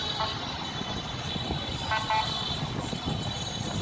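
Distant city traffic rumbling below, punctuated by short vehicle horn toots: one at the start, a quick double beep about two seconds in, and another near the end.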